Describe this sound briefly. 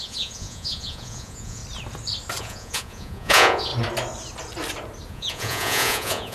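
Small birds chirping with short, high calls throughout. Over them come several sharp knocks and clinks of handled tableware.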